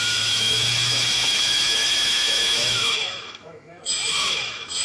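Brushless DC motor driven by an ESC and run from the homemade transmitter's throttle stick. Its whine holds high for about two seconds, winds down and cuts out around three seconds in, then comes back from about four seconds as short rising-and-falling revs, showing the receiver is following the stick.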